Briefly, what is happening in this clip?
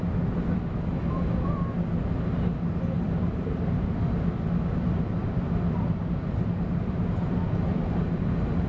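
Steady running noise of a train in motion, heard from inside the carriage: an even low hum and rumble that holds level throughout.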